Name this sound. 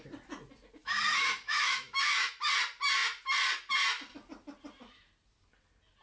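cockatoo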